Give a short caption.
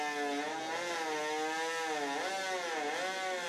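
Formula One car doing donuts, its engine revving hard with the pitch swinging rapidly up and down as the rear tyres spin.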